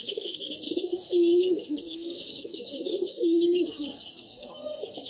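Domestic pigeons cooing repeatedly in short, low calls, over a continuous high-pitched chirping.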